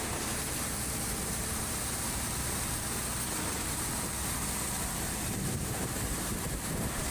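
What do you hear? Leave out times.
Diesel engines of concrete pump and mixer trucks running steadily during a concrete pour.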